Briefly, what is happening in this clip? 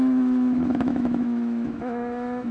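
Suzuki GSX-S1000 inline-four sport bike engine pulling through the gears with a quickshifter. The engine note climbs and is cut by a sharp pop at each clutchless upshift.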